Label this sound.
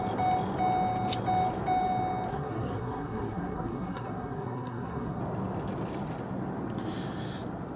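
car chime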